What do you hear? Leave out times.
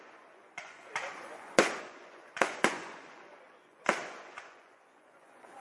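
Fireworks display.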